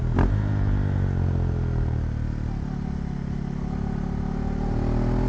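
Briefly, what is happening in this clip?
KTM Duke 390's single-cylinder engine under way.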